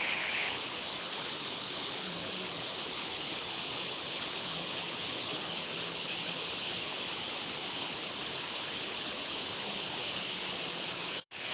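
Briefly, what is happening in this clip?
Water pouring over a low concrete weir and churning in the pool below.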